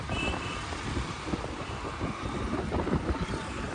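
Riding noise from a motorcycle on the move: the engine and road rumble run steadily under uneven wind buffeting on the microphone, with surrounding road traffic.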